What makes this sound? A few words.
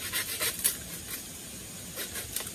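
bamboo scraping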